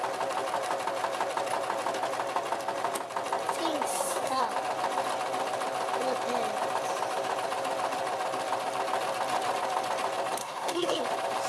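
Electric household sewing machine running steadily under the foot pedal, the needle stitching fast with an even, rapid ticking as it sews a straight seam through pinned cotton fabric.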